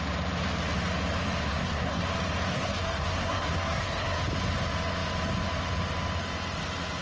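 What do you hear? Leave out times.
Kubota WR572 head-feed combine harvester cutting rice.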